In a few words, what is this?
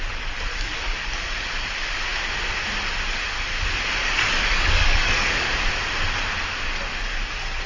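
sea water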